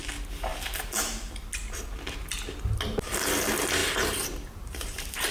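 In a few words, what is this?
eating watermelon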